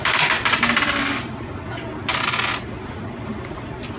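A small die rolled on a tabletop, clattering in a quick run of bouncing clicks for about a second, then a second, shorter clatter a little past the middle.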